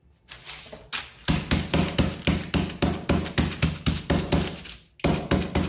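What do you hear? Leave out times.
Oreo biscuits being crushed roughly in their packet.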